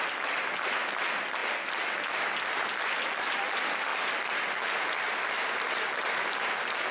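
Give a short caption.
A large theatre audience applauding steadily.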